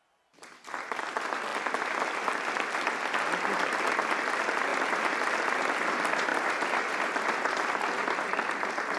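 Audience applauding: dense, steady clapping that starts about half a second in and fades out near the end.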